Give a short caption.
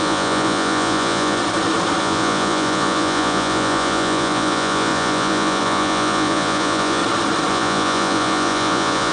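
Hot air rework station blowing at a low airflow setting, a steady hiss with a faint hum, as hot air at about 380 °C reflows solder on corroded surface-mount components.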